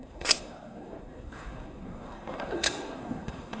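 Long-handled loppers cutting side branches off a Christmas tree trunk: two sharp snaps, about half a second in and again near three seconds.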